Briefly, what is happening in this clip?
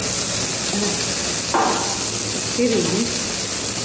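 Pieces of mirikali (mrigal carp) fish frying in hot oil with masala in a pan, a steady sizzle.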